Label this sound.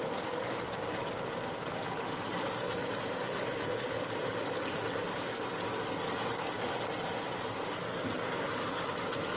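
boiling curry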